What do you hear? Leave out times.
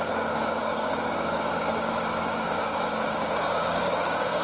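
Fendt 936 Vario tractor's diesel engine running steadily under load as it pulls an eight-furrow reversible plough through the soil, growing a little louder as it comes closer.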